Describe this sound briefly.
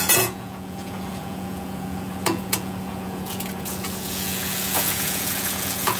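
Chopped thick-cut bacon and eggs frying on a steel flat-top griddle.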